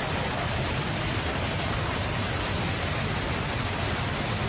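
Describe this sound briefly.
Muddy flash-flood torrent rushing past, a loud, steady wash of noise.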